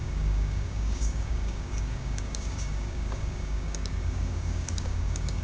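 Computer mouse button clicking a few times, some clicks in quick press-and-release pairs, over a steady low hum.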